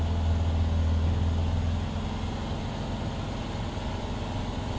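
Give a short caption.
1962 VW single-cab truck's engine idling steadily while it warms up.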